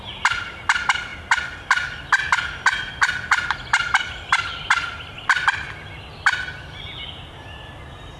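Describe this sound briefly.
Wild turkey gobbling.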